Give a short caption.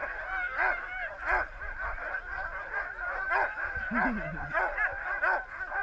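A chorus of many sled dogs barking and yipping over and over, with a steady high whine running under the barks. These are harnessed huskies at the sled, excited to go.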